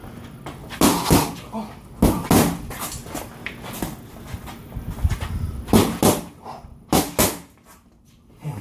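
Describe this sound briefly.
Boxing gloves striking leather focus mitts in quick one-two combinations.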